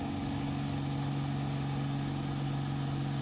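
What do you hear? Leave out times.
Aerobatic airplane's engine running steadily, heard from inside the cockpit.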